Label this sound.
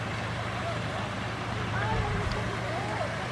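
dog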